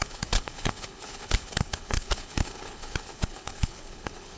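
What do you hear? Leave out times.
Crackling, popping static over a steady hiss from an analog FPV video link's audio channel.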